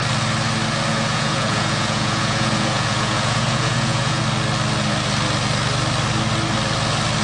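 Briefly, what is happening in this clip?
Briggs & Stratton 344 cc industrial petrol engine of a self-propelled high-grass mower running steadily under load while its mulching blades cut through tall grass.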